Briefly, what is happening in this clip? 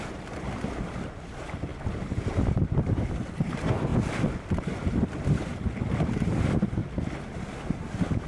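Wind buffeting the microphone on a boat over choppy open water, with waves splashing.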